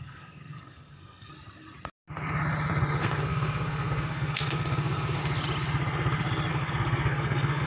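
After a short faint stretch and a sudden cut about two seconds in, a small engine idles steadily with a fast, even low pulse. There is a sharp click partway through.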